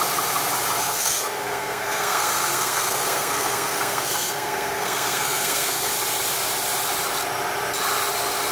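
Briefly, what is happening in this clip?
Belt sander running, with a small wooden cage feeder being ground against the belt: a steady motor hum under a rasping hiss. Several times the hiss briefly drops away as the piece comes off the belt.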